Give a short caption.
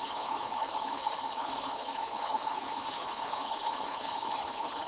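A motor running steadily, driving the LED-lit wheel round: an even hum with a constant whine and a high hiss, unchanging throughout.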